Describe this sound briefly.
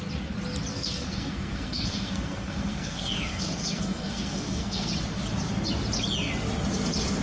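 Birds calling.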